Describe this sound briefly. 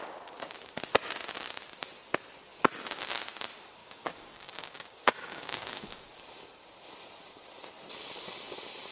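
Nico firework fountains spraying sparks with a steady hiss, amid many sharp cracks and pops.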